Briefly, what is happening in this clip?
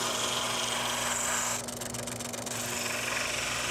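Sanding drum spinning in a drill press, its motor humming steadily while a sycamore lure body is held against it, giving a continuous sanding hiss.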